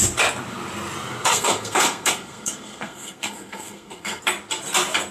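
A gas stove burner being lit with a handheld spark lighter: about fifteen sharp clicks at an uneven pace, stopping a little after five seconds.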